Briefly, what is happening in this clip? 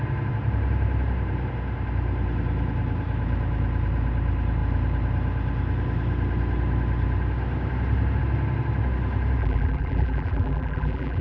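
Mercedes-Benz Citaro O530 city bus idling at standstill: a steady low engine rumble that keeps on without change of pace.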